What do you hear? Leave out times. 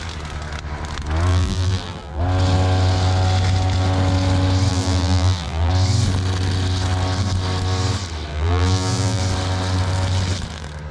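Backpack brush cutter with a flexible drive shaft running at high revs while its cutting head trims grass, with a steady high hiss over the engine.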